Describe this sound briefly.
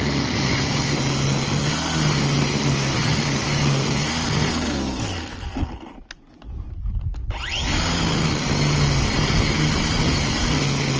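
DEWALT DCST922B 20V cordless string trimmer running steadily with its line spinning.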